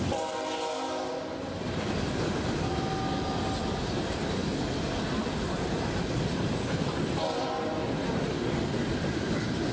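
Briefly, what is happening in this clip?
Coal hopper cars of a freight train rolling past at speed, a loud steady rumble with the wheels clattering over the rail joints.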